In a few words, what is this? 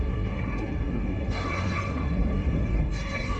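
vehicle horn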